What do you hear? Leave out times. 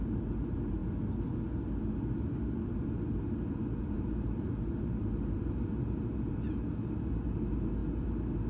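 Steady cabin noise inside a Boeing 737-800 in flight: an even, loud rumble of airflow and its CFM56-7B turbofan engines, with several steady whining tones above it.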